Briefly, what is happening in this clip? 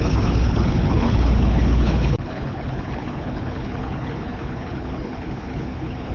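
An engine runs and revs, its pitch rising and falling over a heavy low rumble.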